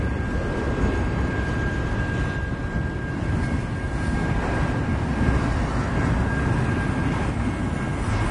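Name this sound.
freight train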